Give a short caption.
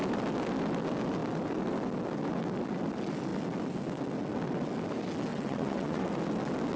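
A 1952 Jaguar XK120's straight-six engine runs hard under load as the car accelerates from about 50 to 75 mph, heard on board as a loud, steady drone.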